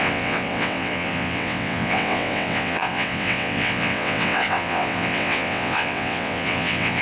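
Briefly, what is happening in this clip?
Shami kababs frying in beef fat in a metal pan.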